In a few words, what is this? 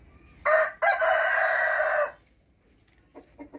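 chicken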